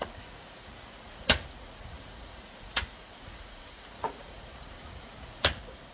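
A series of six sharp knocks at uneven intervals, roughly one to one and a half seconds apart, over a steady low rumble.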